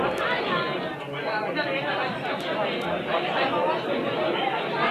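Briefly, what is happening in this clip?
Crowd of spectators in a gym hall talking over one another, a steady babble of many overlapping voices with no single clear speaker.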